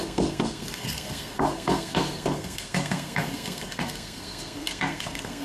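Metal spoon rubbed and pressed over a leaf on an inked plate: a series of short scrapes and clicks, a few a second, with brief pauses. It is the leaf being burnished against the ink to take up ink for a plant monotype.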